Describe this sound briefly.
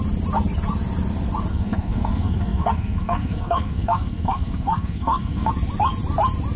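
White-breasted waterhen call.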